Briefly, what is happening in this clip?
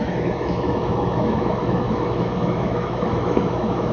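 Steady low hum with a rushing, bubbling hiss from running aquarium equipment such as the tank's pump and filter.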